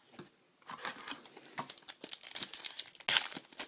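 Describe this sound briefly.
Foil wrapper of a Panini Prestige football card pack being torn open and crinkled.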